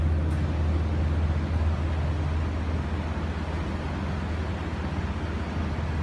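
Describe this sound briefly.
Small exhaust fan running steadily: a constant deep drone with a thin, faint whine above it.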